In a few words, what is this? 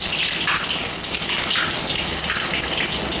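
frying oil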